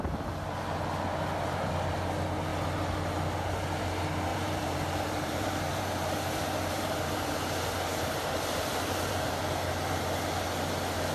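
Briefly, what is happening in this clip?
Water-well drilling rig in a blowout: the rig's engine holds a steady low hum under the rushing of air, mud and water blowing out of the borehole.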